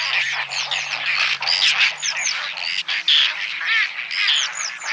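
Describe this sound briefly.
A large mixed flock of wetland birds calling, many short harsh calls overlapping into a dense chorus.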